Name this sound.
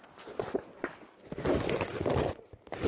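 shotgun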